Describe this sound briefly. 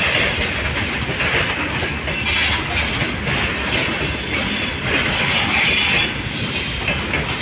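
Freight tank cars rolling past at speed, their wheels clattering over the rail joints in a steady rumble.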